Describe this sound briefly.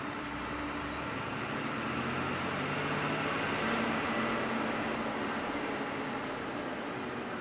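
Front-engined Hino AK bus's diesel engine and road noise, heard from inside the cabin.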